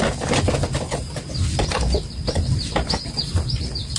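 Scattered faint clicks and taps of an exhaust stud bolt being worked loose by hand at a Suzuki Satria FU motorcycle's exhaust header, with the sharpest tap just before the end. Small birds chirp in the background.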